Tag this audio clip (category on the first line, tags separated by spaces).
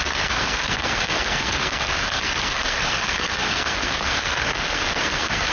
Soundscapes > Nature
field-recording gentlerain leaves nature rain